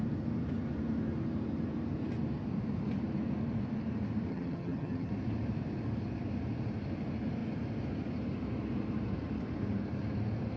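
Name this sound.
siren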